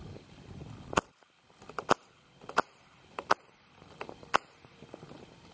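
About five sharp metallic clinks, roughly a second apart, each with a short ring: steel differential-cover bolts dropping onto a concrete floor as they are backed out.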